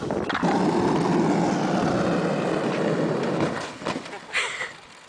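Skateboard wheels rolling on asphalt: a steady rumble for about four seconds that fades away, with a few clacks near the start.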